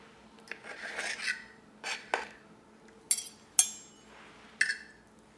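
Knife and fork scraping across a plate while cutting through a fried egg with crispy edges: two rasping scrapes, then three sharp clinks of metal on the plate, the loudest about four seconds in.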